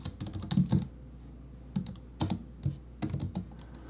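Typing on a computer keyboard: a quick run of keystrokes in the first second, a short pause, then a few more scattered key presses.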